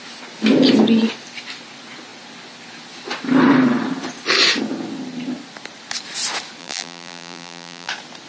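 Pomeranian vocalizing in short, low growly sounds, three times: about half a second in, from about three and a half to five and a half seconds in, and near the end. A couple of sharp clicks fall between them.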